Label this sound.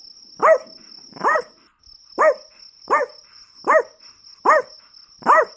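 dog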